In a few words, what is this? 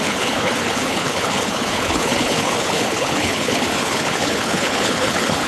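flowing water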